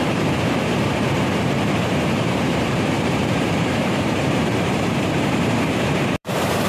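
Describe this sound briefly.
Swollen, muddy mountain river in flood, its water rushing steadily.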